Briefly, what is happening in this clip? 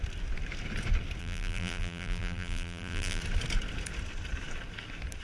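Mountain bike riding fast down a dirt singletrack: tyres rolling over the trail, with constant rattling and sharp knocks as the bike hits bumps, and wind rumbling on the microphone.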